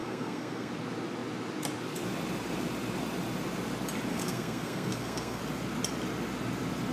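Sharp crackling snaps of a high-voltage spark arcing between two screwdriver tips held across a Beckett oil burner's ignition transformer terminals, a check of the transformer's output. The snaps come in a cluster from about three and a half seconds in, over a steady whir, and a low hum sets in about one and a half seconds in as the burner is powered.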